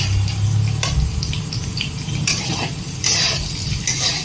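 Metal spatula stirring sliced potatoes and brinjal in a metal kadhai, with short scrapes and clinks against the pan, over a light sizzle of frying oil.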